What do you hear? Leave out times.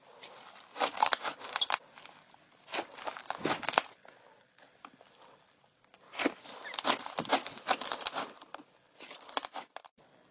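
Slime being stretched, folded and poked by hand, giving irregular bursts of sticky crackling and popping with short pauses between. Several different slimes are handled in turn, among them a fluffy white slime and a foamy pink one.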